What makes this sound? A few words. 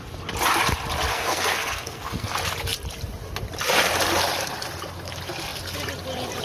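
water splash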